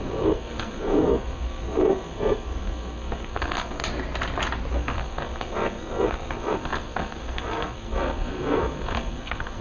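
Two-ended stylus dragged across drawing paper in short strokes, indenting fine hair lines, about one or two strokes a second with a few sharper ticks midway. A steady low hum runs underneath.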